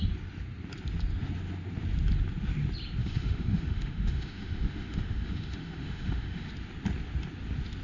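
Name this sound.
wind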